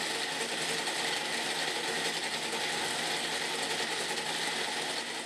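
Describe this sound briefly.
Wood lathe running, spinning a long wooden spindle held in a plywood steady rest.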